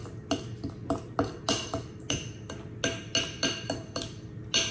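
A spoon clinking against a bowl as fermented tofu dipping sauce is stirred and mashed, with about three ringing taps a second; the loudest tap comes near the end.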